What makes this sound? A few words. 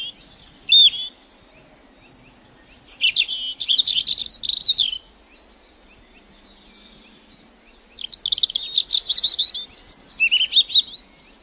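songbird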